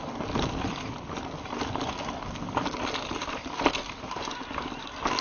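Orbea Wild electric mountain bike rolling fast down a dirt trail: tyres rumbling over dirt and roots while the bike rattles and knocks irregularly over the bumps, with one sharper knock about three and a half seconds in.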